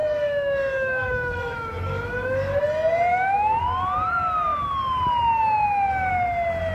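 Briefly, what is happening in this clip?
A siren wailing in slow sweeps.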